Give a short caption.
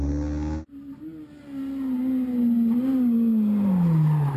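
Rally car engines at a hairpin. The first car pulls away with its revs climbing.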